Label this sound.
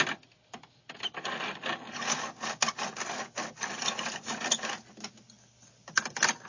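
toy garbage truck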